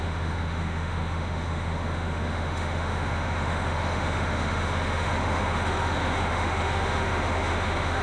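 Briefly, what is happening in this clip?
KiHa 261 series diesel multiple unit idling, a steady low engine hum.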